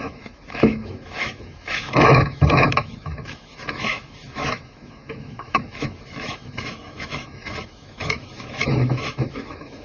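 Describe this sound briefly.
Cloth rubbed and dabbed over a plastic model tank to wipe off excess oil paint, in irregular scuffing strokes.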